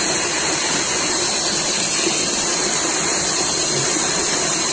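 Steady rush of shallow river water flowing over rocks, an even hiss with no distinct splashes.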